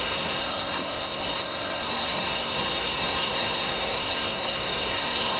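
CNC milling machine's 3/16-inch end mill cutting a roughing pass in a gas block under flood coolant, a steady running sound with several held tones. The cut runs without chatter.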